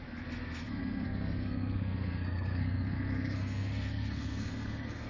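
A motor vehicle's engine running close by, growing louder about half a second in and then holding steady.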